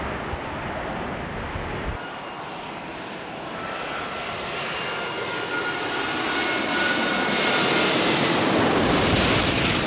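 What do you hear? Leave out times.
Airbus A380 jet engines running as the aircraft rolls along a wet runway, with wind buffeting the microphone.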